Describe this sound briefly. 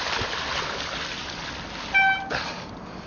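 Steady rushing of flowing floodwater.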